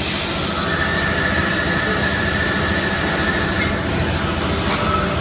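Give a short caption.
PET preform injection moulding machine running a 32-cavity mould through a cycle.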